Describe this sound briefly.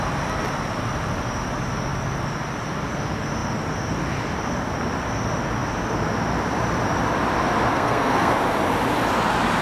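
Steady vehicle and traffic noise: engines and tyres on the road.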